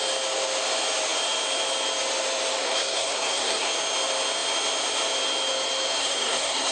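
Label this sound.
CNC router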